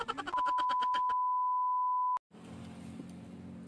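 An edited-in steady beep tone that runs for about two seconds and cuts off abruptly with a click, over the start of a voice chopped into a rapid stutter by an editing effect; after the cut, quieter outdoor background with a low hum.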